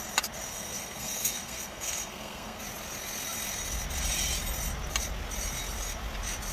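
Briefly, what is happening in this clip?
Hand rubbing or abrading of brass sheet.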